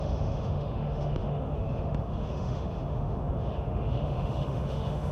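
Small birds chirping in clusters of short rising notes near the start and again toward the end, with a fast, even, high trill alongside, over a steady low rumble.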